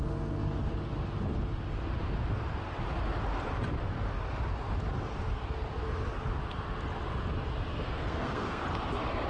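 Wind rushing over the microphone of a camera on a moving road bike, with steady rolling road and street-traffic noise underneath.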